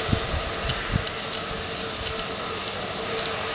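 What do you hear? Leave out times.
Airbus A320neo jet engines running steadily as the airliner moves along the runway: a constant hiss with a steady hum and a high whine.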